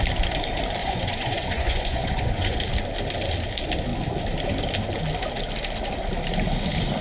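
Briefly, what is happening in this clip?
Underwater sound picked up through a diving camera's housing: a steady low rumble with a fine crackle of tiny clicks.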